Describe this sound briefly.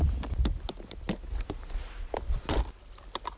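Clear plastic tackle box of fishing lures being handled: a run of sharp plastic clicks and knocks as lures are picked through in their compartments.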